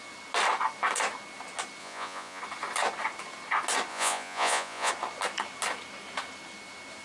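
A cat pawing at a bowl of smooth pebbles lined with a plastic bag: irregular clacks of the stones knocking together, with the plastic rustling. The clacks start about half a second in and die away a second before the end.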